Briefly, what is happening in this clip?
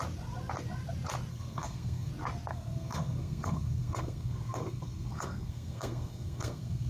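Hand grass shears cutting grass.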